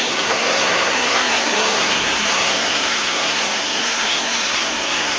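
Tapioca slices deep-frying in a kadai of hot oil: a steady, even sizzle.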